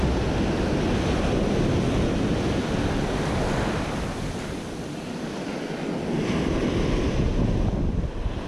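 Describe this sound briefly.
Ocean surf breaking and washing around the shallows.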